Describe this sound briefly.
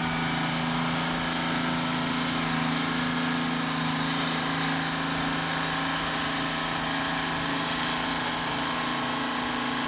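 Pyke rail crane's engine running steadily.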